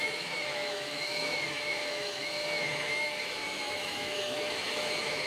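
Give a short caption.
Numatic Quick cordless stick vacuum cleaner switched on.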